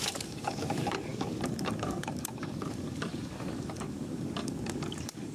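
Hens' eggs clicking and knocking against each other and against a plastic egg tray and an aluminium pot as they are handled, with water swishing as a hand moves them around the pot. A steady low rumble runs underneath.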